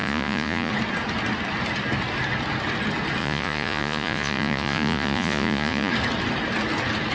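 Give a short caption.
OO gauge model freight train running along the track: wagon wheels rolling and the locomotive's motor humming, a steady rumble that doesn't change.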